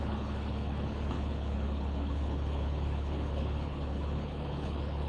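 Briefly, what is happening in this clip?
Avant 760 compact loader's diesel engine running steadily at idle. Its low note shifts slightly a few times.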